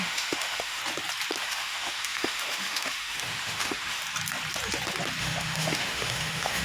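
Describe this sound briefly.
Light rain pattering, with many small drops ticking on the pond water and nearby surfaces.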